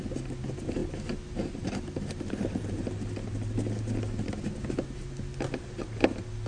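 Hand screwdriver driving a screw into a plastic interior trim panel: faint, irregular small clicks and scratches as the screw turns, with a slightly sharper click about six seconds in. A steady low hum runs underneath.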